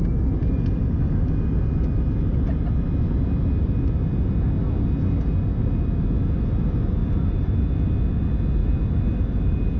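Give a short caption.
Inside the cabin of an Airbus A320 taxiing onto the runway: a steady low engine drone with rumble from the wheels.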